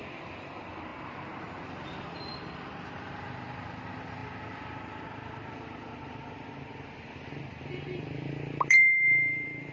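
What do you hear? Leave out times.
Steady low background rumble.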